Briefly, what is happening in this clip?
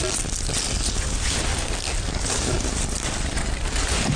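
Rustling of leafy plants with a few sharp snaps.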